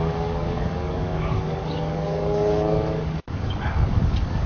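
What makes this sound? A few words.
engine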